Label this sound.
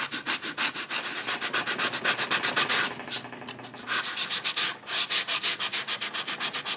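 sandpaper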